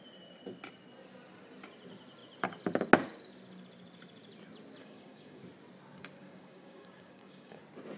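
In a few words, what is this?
metal parts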